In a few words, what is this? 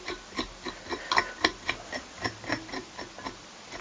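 dubbing brush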